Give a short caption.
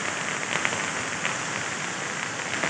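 Steady hiss of heavy rain falling, with faint scattered drop ticks.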